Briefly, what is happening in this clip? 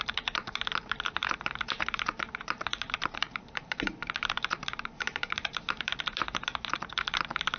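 Continuous fast typing on a custom mechanical keyboard with lubed and filmed linear switches (Black Cherry Pies, Krytox 205g0) under a brass plate and GMK keycaps.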